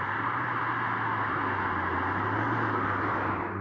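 Ford Fiesta ST hot hatch driving past at speed, a steady mix of engine and tyre noise that fades away near the end as the car goes by.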